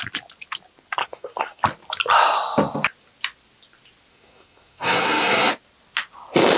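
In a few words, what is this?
slurping noodles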